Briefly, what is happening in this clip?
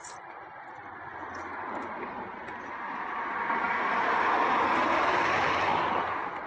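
A car passing by.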